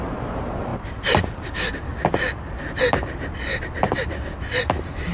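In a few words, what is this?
footsteps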